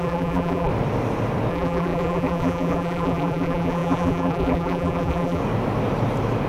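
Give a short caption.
HST (InterCity 125) passenger train in motion, heard from inside the carriage: a steady rumble of wheels on track with a faint constant hum.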